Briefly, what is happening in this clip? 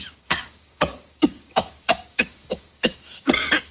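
A man's coughing fit.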